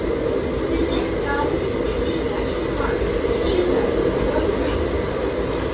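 Steady low running rumble of an electric light-rail tram moving at about 40 km/h, heard from inside the car.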